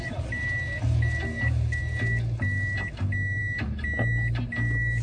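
Toyota Vitz's reverse-gear warning buzzer beeping inside the cabin: an even, high beep about one and a half times a second, each beep about half a second long, over a low hum. It sounds because the car is in reverse gear.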